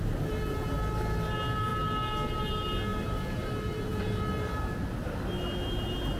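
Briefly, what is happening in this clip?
Night city street ambience: a steady low traffic rumble.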